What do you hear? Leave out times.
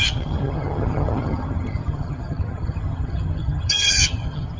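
Blue jay giving harsh alarm calls, a warning.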